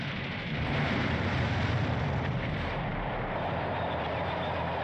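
War-film soundtrack of explosions: a continuous heavy rumble of blasts as demolition charges go off along a bridge, growing louder about a second in.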